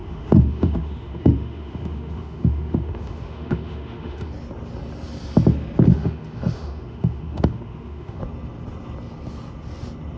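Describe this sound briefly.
Dull low thumps at irregular intervals over a steady low hum.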